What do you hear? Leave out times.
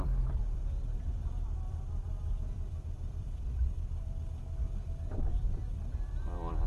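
Off-road vehicle heard from inside its cabin as it drives slowly along a snowy, rutted trail: a steady low rumble from the engine and drivetrain, with scattered knocks and thumps as it goes over bumps.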